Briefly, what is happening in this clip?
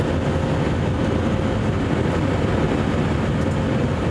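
Airliner cabin noise in flight: the steady low rumble of the jet engines and airflow, with a faint steady hum above it.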